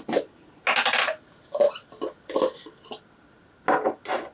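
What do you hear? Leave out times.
Objects being handled on a wooden tabletop.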